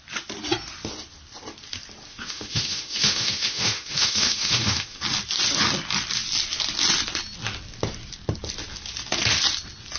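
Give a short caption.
Parcel packaging being opened by hand: packing tape ripping and plastic wrapping crinkling, irregular rustling with many short sharp clicks.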